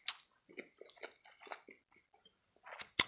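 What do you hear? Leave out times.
Close-miked eating sounds: spaghetti being slurped in and chewed, in short irregular wet bursts.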